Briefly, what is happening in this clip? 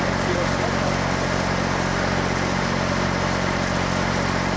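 An engine running steadily at an even speed: a constant hum of low tones under a steady hiss, with no change in pitch.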